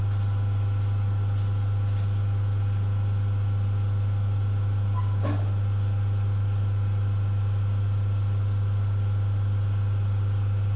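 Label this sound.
train cab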